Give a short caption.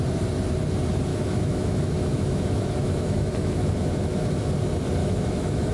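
A Boeing 757-200's Pratt & Whitney PW2000 turbofan engines running steadily at low power as the plane taxis, heard from inside the cabin. There is a deep rumble under a steady whine.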